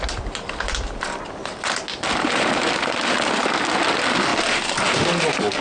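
Plastic bag of potting soil crinkling and rustling as it is handled, then soil pouring out of the bag into a plastic planter box as a steady hiss from about one and a half seconds in.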